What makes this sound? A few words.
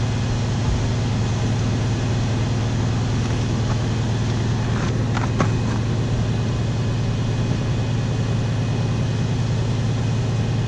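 car engine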